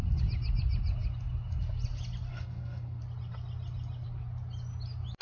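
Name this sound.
birds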